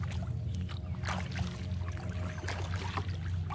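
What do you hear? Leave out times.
Kayak paddle strokes: water splashing and dripping off the paddle blades in short irregular splashes, over a steady low hum.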